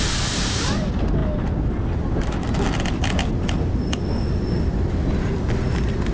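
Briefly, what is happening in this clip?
Steam train running with a steady rumble.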